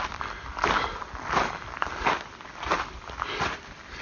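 Footsteps walking at a steady pace on a gravelly dirt path, a step about every two-thirds of a second.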